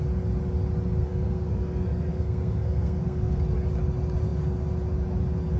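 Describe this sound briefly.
Cabin noise of a Cessna Citation CJ3 taxiing on its Williams FJ44 turbofans at low power: a steady low rumble with two steady hums above it.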